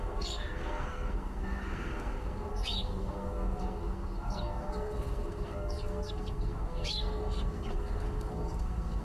Tempelhofer Park, Berlin - sparrows in a rose hip bush
fluttering sparrows in a rose hip bush, Sunday churchbells, a sound system in the distance
(Sony PCM D50, DPA4060)
Berlin, Germany, 12 October 2014